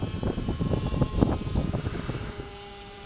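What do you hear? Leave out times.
Radio-controlled autogyro's motor and propeller running in flight, a thin steady whine that holds one pitch.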